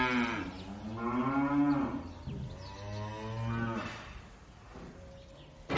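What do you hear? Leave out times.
Holstein dairy cows mooing in a barn: three long, drawn-out calls one after another.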